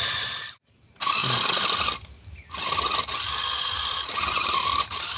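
Small electric drive motor and plastic gearbox of a toy RC monster truck whining as its wheels spin, with a brief break about a second in and another dip about halfway through: the truck is stuck and not moving forward or back.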